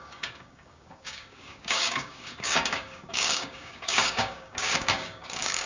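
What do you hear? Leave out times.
Ratchet wrench loosening the nut on a steel gate's lag-bolt hinge.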